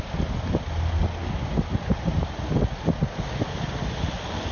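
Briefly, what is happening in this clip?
Vehicle driving on a rough road, heard from on board.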